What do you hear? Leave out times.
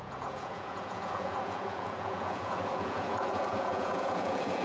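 Jet airliner engines during takeoff and climb-out: a loud, steady roar with a faint whine sliding in pitch.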